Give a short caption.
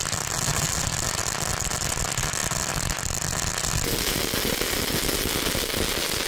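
A 16,000-cracker Thunderbomb firecracker roll going off in a continuous, rapid crackle of countless small bangs.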